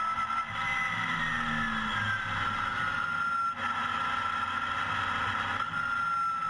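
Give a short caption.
Porsche 914 race car's engine running hard at track speed, heard from inside the cockpit. Its pitch falls and climbs again a few times, with short dips in the sound.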